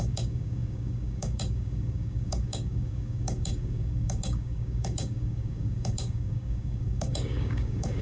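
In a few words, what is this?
computer click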